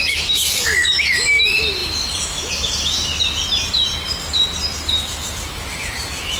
Soundscapes > Nature
2025c0519 12h58 Albi Table vers aire de jeu lEchapee Verte
Subject : Date : 2025 05/May 19 around 13h Location : Albi 81000 Tarn Occitanie France Weather : Hardware : Zoom H2n on a "gooseneck/clamp" combo for action cams. Processing : Trim and normalised.
81000, albi